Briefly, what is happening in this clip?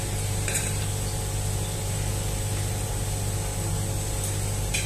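Steady low hum with a few faint scrapes of a metal spoon against a steel pot as rice is served.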